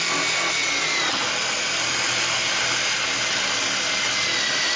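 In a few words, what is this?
cordless drill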